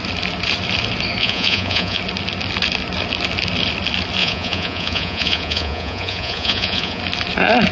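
The wrapping of a mailed package crinkling and crackling in irregular small clicks as it is handled and pulled at. A short vocal sound comes near the end.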